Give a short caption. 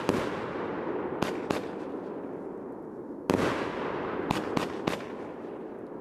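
Firework battery (cake) firing its shots one after another.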